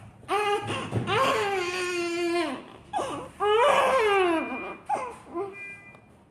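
Newborn baby crying: a long wail, then a second long wail about three and a half seconds in, then a few short cries near the end.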